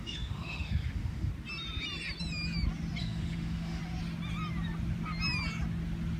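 A flock of gulls calling, many short curved cries overlapping and scattered throughout. Underneath is a low rumble, and a steady low hum joins about two seconds in.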